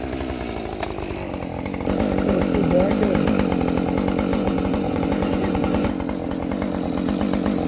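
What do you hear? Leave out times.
Gasoline chainsaw at high revs cutting into a pine stump.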